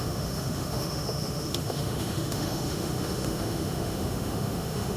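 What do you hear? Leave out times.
Spinning reel being cranked to retrieve a lure: a faint whirr over a steady low rumble and a thin steady high tone.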